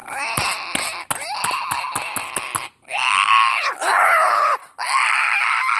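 A person's voice screaming and groaning in play-acted alarm. First comes a long, rough cry, then three shorter screams that rise and fall in pitch.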